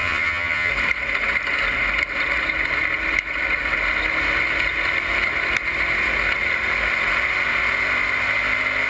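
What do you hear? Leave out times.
Dirt-track race car engine at racing speed, heard from inside the cockpit. Its pitch rises and falls again and again through the laps, over a steady rushing noise.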